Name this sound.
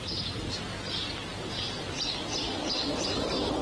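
bird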